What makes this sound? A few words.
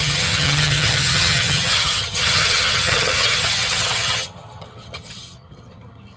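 sanding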